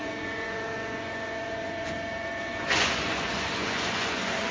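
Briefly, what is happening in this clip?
Hydraulic horizontal cardboard baler running: its motor and hydraulic pump give a steady hum of several even tones.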